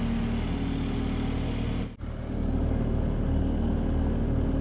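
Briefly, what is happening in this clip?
Skid steer engine idling steadily.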